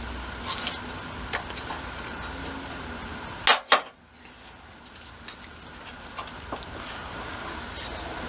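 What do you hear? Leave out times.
Hand pop rivet gun setting rivets through a steel bracket into sheet metal: a string of clicks and metal clacks as the handles are squeezed.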